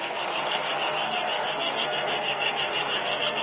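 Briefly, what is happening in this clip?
Metal lathe running: its motor, headstock gearing and spinning chuck give a steady mechanical drone. Over it, a fast, even ticking rattle comes and goes.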